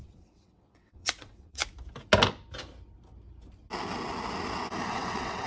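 A few sharp clicks, then a small handheld torch burning with a steady hiss from about three and a half seconds in.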